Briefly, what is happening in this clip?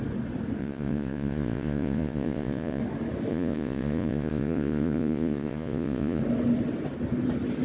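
Passenger train running on the track, heard from an open coach door: a steady rumble of wheels on rails with a few faint clicks.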